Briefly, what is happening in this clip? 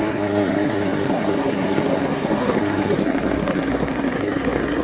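Single-cylinder Briggs & Stratton Classic push-mower engine running at a steady speed.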